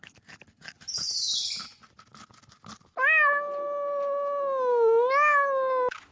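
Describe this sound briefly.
A cat meowing.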